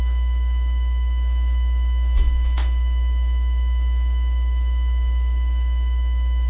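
Steady low electrical hum with a faint high whine over it, broken by two soft clicks about two and two and a half seconds in.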